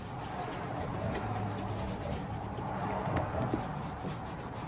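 A hand brush swishing over a leather boot upper in repeated strokes, over a low hum that comes and goes.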